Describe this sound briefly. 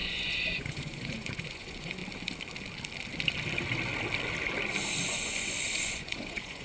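Scuba diver breathing through a regulator underwater.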